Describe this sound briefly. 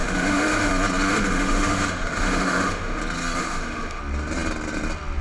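Dirt bike engine under way, its pitch rising and falling over and over as the throttle is opened and closed.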